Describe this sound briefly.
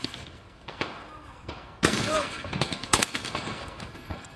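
Shotgun shots at clay targets.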